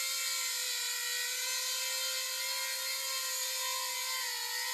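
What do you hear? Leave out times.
Electric coaxial copter's two counter-rotating rotors running in flight: a steady hum with overtones whose pitch wavers slightly as the throttle changes.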